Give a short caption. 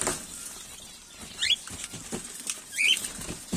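Light clattering and scraping of a thin homemade aluminium-sheet cage tray being handled.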